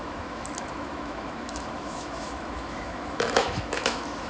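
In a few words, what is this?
watch bracelet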